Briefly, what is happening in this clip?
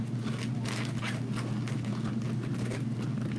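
Ribbon rustling and crinkling in the hands as loops of stiff, sparkly glitter ribbon are twisted and gathered on a bow maker: a run of soft, irregular crackles and rustles.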